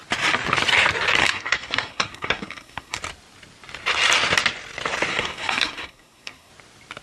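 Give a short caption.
Paper scroll crinkling and rustling as it is handled and shifted, in three bouts with quieter pauses between.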